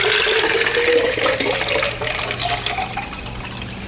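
Water pouring from a plastic pitcher into a plastic chicken-waterer bottle, a steady splashing rush with a gurgling tone that rises in pitch as the bottle fills. It is loudest at first and eases off after about three seconds.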